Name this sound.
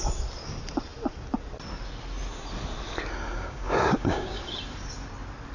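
animal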